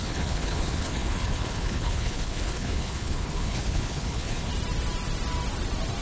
Spitaki, Aloni, Mikro Papingo - Bombilyius Major vrs stridulations and strimmers
Bombilyius Major - what a wonderful name - also known as Large Bee Fly is a bee mimic; he has a long probyscus and hums happily whilst drinking nektar. Today on our threshing floor (Aloni) on a pleasant (25C) sunny day with a slight breeze he was in chorus with a stridulating Acrida mediterranea (grasshopper) -please can someone confirm spcies and activity - and strimmer (Apostolis with his Stihl). It seems as if they all try to tune to each other and sing in harmony.
This was recorded using a Phonak lapel mic with low pass filter, mounted on a selfie stick with a mini Rycote windgag to an Olympus LS 14. Edited simply in Audacity: selection of fragment, fade i/o